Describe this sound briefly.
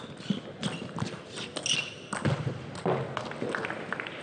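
Table tennis ball clicking sharply off the bats and table in an irregular run of ticks.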